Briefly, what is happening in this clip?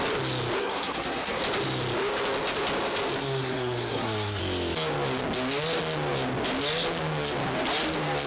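Modified car engines free-revved hard.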